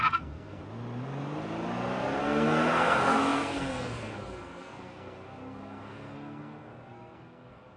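A car: a short, loud tyre screech at the start, then its engine rising in pitch and loudness for about three seconds before falling away.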